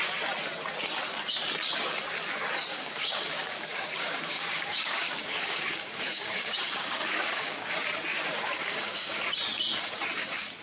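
Baby long-tailed macaque giving short, high-pitched cries over and over, about one every second, with some rustling in dry leaves.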